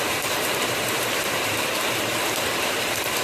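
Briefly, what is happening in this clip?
Steady rain falling on muddy ground and into a shallow puddle, with single drops splashing now and then above the even patter.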